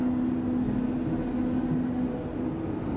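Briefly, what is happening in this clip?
Berlin U-Bahn A3L92 small-profile train pulling out of a station, with steady running noise and motor tones.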